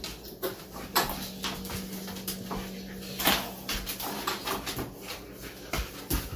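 Several dogs moving about on a tiled floor: scattered sharp clicks and knocks of claws and bowls. A steady low hum starts about half a second in.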